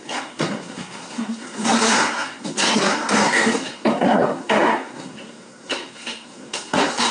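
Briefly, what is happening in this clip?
Kitchen dishes and metal utensils clattering and clinking.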